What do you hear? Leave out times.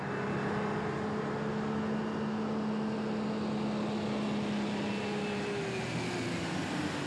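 Truck engine running steadily.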